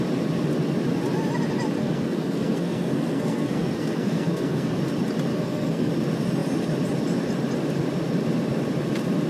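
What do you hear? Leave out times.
Steady cabin noise inside an Embraer ERJ-135 regional jet on approach: the rush of airflow and the hum of its two rear-mounted Rolls-Royce AE 3007 turbofan engines.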